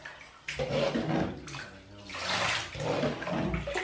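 Bathwater splashing and pouring in a bathtub as a dachshund puppy is washed, coming in irregular bursts.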